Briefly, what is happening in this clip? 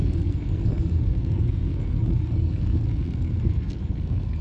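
Steady low rumble of a car driving on a wet road, heard from inside the cabin: engine and tyre noise.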